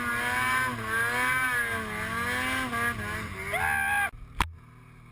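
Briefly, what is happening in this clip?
Snowmobile engine at high revs, its pitch rising and falling continuously as the throttle is worked.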